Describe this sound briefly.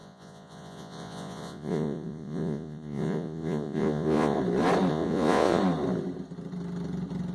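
Motorcycle engine revved again and again through aftermarket universal slip-on mufflers. It idles steadily between several sharp blips of the throttle that rise and fall in pitch.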